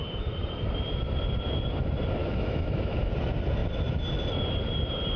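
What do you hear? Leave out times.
Steady rush of wind over the microphone of a hang glider in flight, with a thin, slightly wavering high tone that fades in and out several times.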